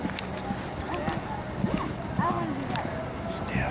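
Hoofbeats of a horse cantering on arena sand, with people talking in the background and a few sharp clicks.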